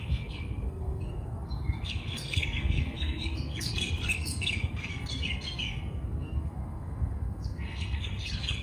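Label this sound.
bird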